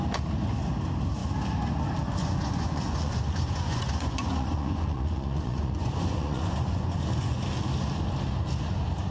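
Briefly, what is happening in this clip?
A steady, low, engine-like drone runs throughout, with a few sharp clicks over it.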